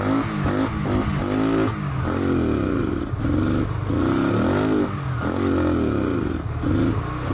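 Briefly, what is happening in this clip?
Honda Shadow VT125C's small V-twin engine running and being revved over and over, its pitch climbing and falling back with each twist of the throttle.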